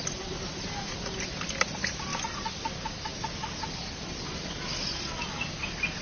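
A chicken clucking in a short run of evenly spaced repeated notes, over a steady high insect drone, with a couple of light clicks.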